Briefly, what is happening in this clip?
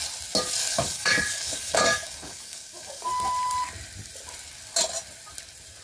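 Masala frying and sizzling in hot oil in a steel pot at the tempering (phodni) stage, with a steel ladle stirring and clinking sharply against the pot several times.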